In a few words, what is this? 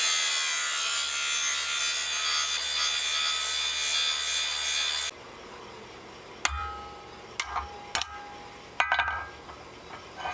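angle grinder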